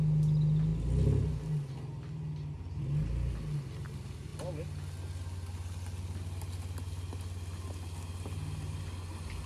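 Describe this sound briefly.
A vehicle's engine pulling under load as it tows a dead car out on a rope.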